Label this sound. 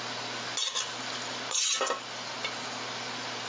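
dishes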